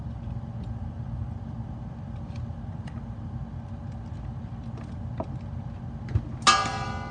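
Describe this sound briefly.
Small metal tools being handled on a workbench.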